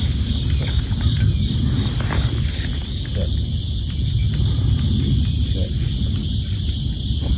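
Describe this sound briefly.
Steady chorus of insects such as crickets, a constant high-pitched trill with an even pulsing beneath it.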